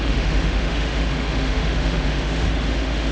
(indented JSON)
{
  "title": "Allentown, PA, USA - Central East Side of Muhlenberg College Campus",
  "date": "2014-12-08 12:00:00",
  "description": "The temperature was just above freezing and the sun cracked through the clouds. The sounds of traffic, construction, and the noon bell of the Haas building are present.",
  "latitude": "40.60",
  "longitude": "-75.51",
  "altitude": "121",
  "timezone": "America/New_York"
}